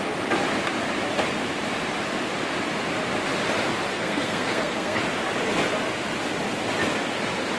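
A large waterfall in strong flow: a steady, dense rush of falling water.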